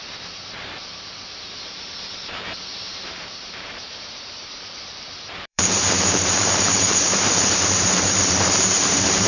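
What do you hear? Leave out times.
Steady hissing wash of water in an ultrasonic tank under ultrasonic drive, with water running in through a tube.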